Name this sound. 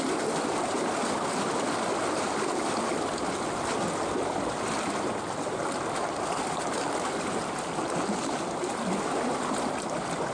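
waves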